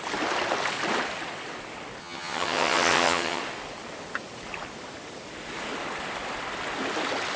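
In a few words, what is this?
ocean waves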